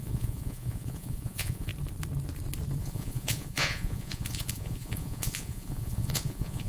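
Fire crackling: irregular pops and snaps over a low steady rumble, with one sharper pop about three and a half seconds in.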